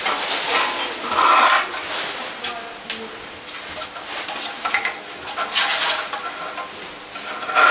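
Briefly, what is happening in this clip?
Metal parts of a hand-held Stirling engine generator assembly scraping and rubbing as it is lifted and turned over, in several short scrapes.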